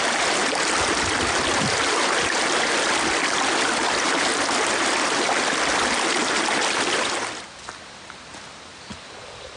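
Shallow mountain stream running and splashing over rocks, a steady rush of water. It cuts off sharply about seven and a half seconds in, leaving a faint hush with a few light ticks.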